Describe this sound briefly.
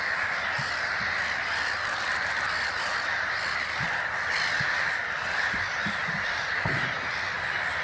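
A large flock of birds calling all at once, a dense, continuous chorus of overlapping calls with no single voice standing out.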